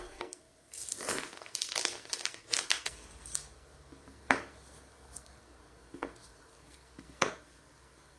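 Small plastic parts bags crinkling and rustling as they are handled and opened. Then a few separate sharp taps as hard carbon-fibre frame parts and hardware are set down on the desk mat, the loudest about halfway through and again near the end.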